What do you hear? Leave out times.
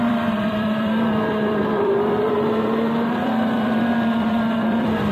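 FPV quadcopter's brushless motors and propellers whining, the pitch rising and falling with the throttle.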